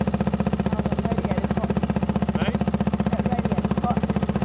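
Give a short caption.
Engine of a Fairmont M19 rail section car (speeder) running steadily while under way on the rails.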